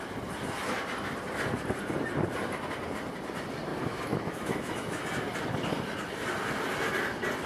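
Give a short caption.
Norfolk Southern freight train's cars rolling past, steel wheels clattering steadily over the rails with irregular knocks and a faint high wheel squeal at times.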